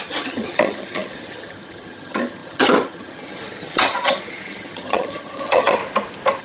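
Scattered light clicks and taps from small hand tools and parts being handled at a workbench, several sharp ticks a second or so apart, bunched near the end.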